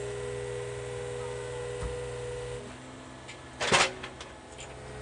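Takeuchi mini-excavator's diesel engine running steadily while its bucket and thumb hold a boulder. A steady whine stops about two and a half seconds in. A loud clunk about three and a half seconds in comes as the boulder is set down on the ground.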